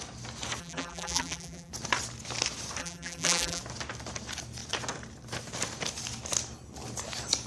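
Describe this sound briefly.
Close handling noise: irregular paper rustling and crinkling with scattered sharp clicks as sheets are handled and the phone is moved about, over a steady low hum.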